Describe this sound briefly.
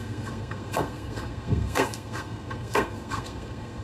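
Kitchen knife slicing a green bell pepper into thin strips on a plastic cutting board.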